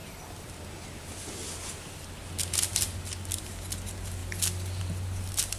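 Kittens shifting in a wicker basket: scattered light clicks and scratches of claws on wicker and floor, in small clusters a few seconds apart, over a low steady hum.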